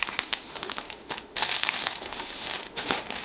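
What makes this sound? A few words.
plastic bag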